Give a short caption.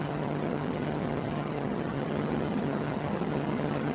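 Steady outdoor city ambience.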